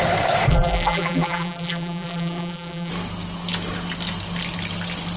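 Water running, then a sharp clunk about half a second in, after which the running stops. Water then trickles from a plastic measuring jug into a steel pot of boiling water.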